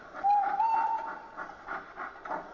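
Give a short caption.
Steam-locomotive sound from the ESU LokSound 5XL decoder in a 1:32 Gauge 1 model of the Class 52.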